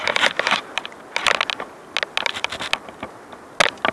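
Mountain bike riding over a dry dirt trail, heard as irregular sharp clicks and crackles that come in clusters.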